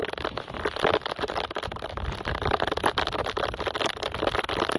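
Wind and rain noise buffeting the microphone on an open fishing boat: a rough, steady rushing full of irregular crackles.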